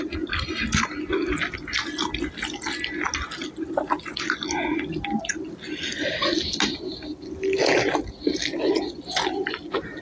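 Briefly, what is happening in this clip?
A person chewing a handful of rice and curry close to the microphone, with many small wet mouth clicks and smacks. The squish of fingers mixing rice on a plate is also heard.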